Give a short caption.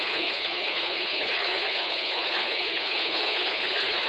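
Fast, muddy river water rushing and churning against its bank: a steady, unbroken rush of moving water.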